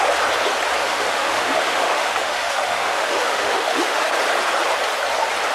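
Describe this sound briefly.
Shallow river water running over a shingle bed: a steady, even rush and babble of flowing water.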